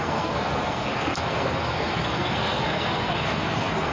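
Steady outdoor background noise, with a few faint clicks about a second in and near the end.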